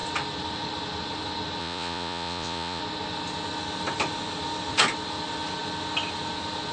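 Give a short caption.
Steady hum and whine of a VL80 electric locomotive's running auxiliary machines and electrical equipment, heard inside the cab. A few light clicks break in.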